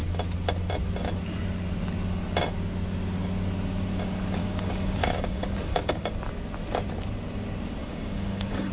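Vehicle engine and road noise heard from inside the cab, a steady low drone while driving, with irregular clicks and clinks of something rattling.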